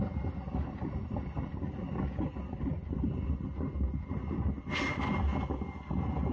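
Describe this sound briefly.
A small handheld vacuum running as its nozzle sucks wet Orbeez water beads and water out of a steel bowl. Its motor gives a steady faint whine over a dense, continuous rattle and slurp of beads, with brief hissy surges now and then.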